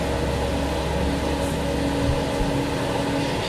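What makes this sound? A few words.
car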